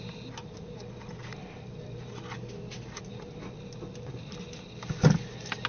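Small metal clicks of a jump ring and clasp being worked with jewelry pliers, with a sharper click about five seconds in, over a steady low hum.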